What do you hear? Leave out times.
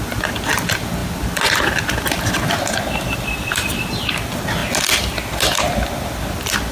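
Scattered faint clicks and crinkles of a foil snack bag being handled and squeezed in a small plastic handheld bag heat sealer.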